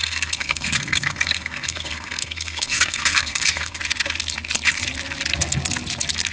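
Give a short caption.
Close-miked eating sounds: wet chewing and mouth smacking on roti dipped in curry gravy, a dense irregular run of small clicks and squelches.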